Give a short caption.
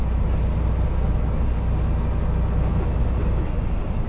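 Peterbilt truck's diesel engine pulling steadily, a low drone mixed with road noise from driving on a dirt road, heard inside the cab.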